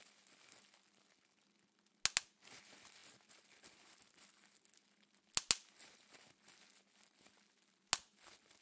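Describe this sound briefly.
Bubble wrap (aircap) being popped between the fingers.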